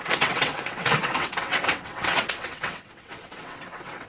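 Paper instruction leaflet rustling and crinkling as it is folded and handled, in a quick run of crisp rustles that die down to quieter handling for the last second or so.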